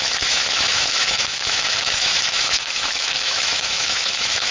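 Food frying in hot oil: a steady sizzle with many scattered crackles and pops.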